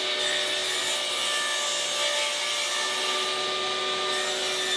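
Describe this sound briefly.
Table saw cutting a groove along the full length of a 1x6 board, the blade running steadily with a constant whine over the rasp of the cut.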